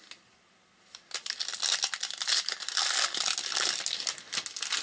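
Foil wrapper of a basketball trading-card pack crinkling and tearing as it is ripped open by hand. A dense, crackly rustle starts about a second in and keeps going.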